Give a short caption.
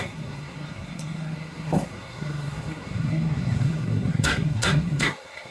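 Hammer tapping a carving chisel into wood, in quick runs of three to five sharp strikes with short pauses between.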